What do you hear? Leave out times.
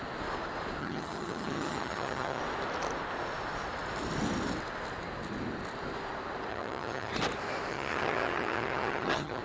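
Airflow rushing over the onboard camera's microphone of an FPV model plane in flight: a steady noisy rush.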